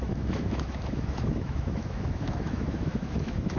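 Wind buffeting the microphone in a steady, loud low rumble, with faint light ticks scattered over it.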